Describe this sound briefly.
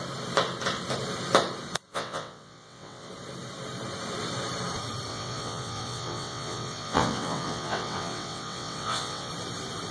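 Gas stove burner flame hissing steadily under an ear of corn as it roasts.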